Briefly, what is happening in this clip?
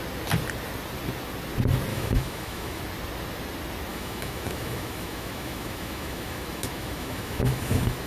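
Cross-stitch needle piercing taut black 14-count fabric and embroidery floss pulled through it: a scattered series of sharp taps and soft pops.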